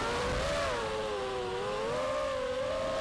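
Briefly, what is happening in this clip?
ZMR250 racing quadcopter's brushless motors and propellers whining, heard from the onboard camera. The whine is several close tones that rise and fall together with throttle as it maneuvers.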